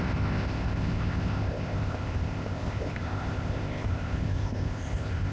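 Nova Bus LFS HEV diesel-electric hybrid transit bus driving slowly into the depot: a steady low rumble from its drivetrain.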